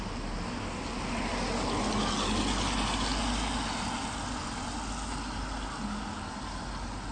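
A vehicle passing: a broad rushing noise swells, loudest about two and a half seconds in, then fades back to a steady low background hum.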